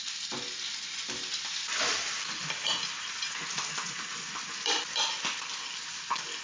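Bacon sizzling in a hot frying pan, starting suddenly as the rashers go into the oil and frying steadily, with a few light clicks of utensils.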